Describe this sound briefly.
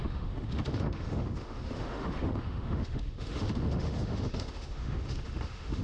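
Wind buffeting an action camera's microphone as a Marin Alpine Trail XR mountain bike descends a dry dirt singletrack at speed, with the tyres running over dirt and the bike rattling and clattering over bumps, many short knocks throughout.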